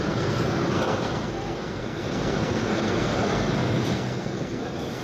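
Steady loud factory machinery noise, a dense unbroken rumble and hiss, with a brief knock about half a second in.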